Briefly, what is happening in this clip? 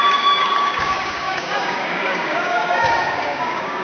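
Several people shouting and calling out across a large echoing hall.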